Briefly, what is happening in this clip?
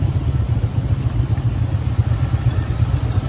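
Motorcycle engine running steadily at low speed, a fast even low pulsing, as the bike creeps through mud.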